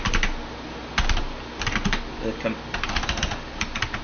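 Computer keyboard typing: keystrokes come in four short quick runs with pauses between them.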